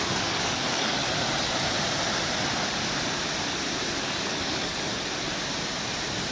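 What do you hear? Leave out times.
Shallow stream rushing over boulders in small cascades: a steady, even rush of water.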